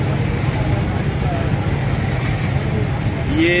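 Steady low rumble of street traffic, with faint voices in the background.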